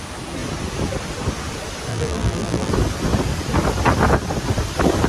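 Strong wind blowing on the microphone, with sea surf behind it, in a tropical storm; louder gusts come around three and a half and four and a half seconds in.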